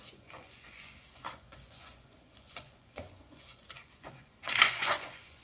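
Pages of a paper book being turned by hand: a few soft taps of paper, then a louder rustle of a page turning a little before the end.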